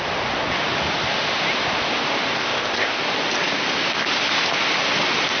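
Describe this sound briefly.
Steady rushing noise.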